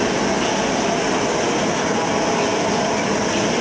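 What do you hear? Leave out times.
Steady rushing noise of an electric-stirred kettle popcorn machine heating its oil: the gas burner under the kettle burning, with the stirring motor turning slowly.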